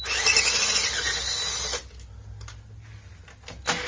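A cordless power tool runs in one burst of just under two seconds against an automatic transmission pan bolt, then stops. It sounds weak against the bolt, which does not come loose.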